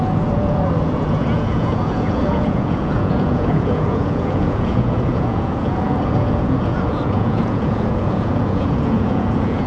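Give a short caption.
Steady rumble of a motor yacht's engines and the rush of its wake as it runs past, with wind on the microphone and distant voices.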